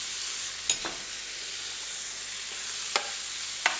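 Sucuk and sliced sausage sizzling on the hot plate of an electric contact grill: a steady frying hiss with a few sharp crackles.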